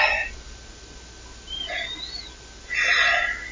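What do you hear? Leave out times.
A man catching his breath after a clubbell workout.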